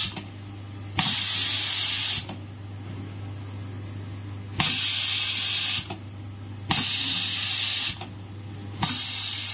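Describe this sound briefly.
Automatic laser welding machine welding busbars onto LiFePO4 battery cells.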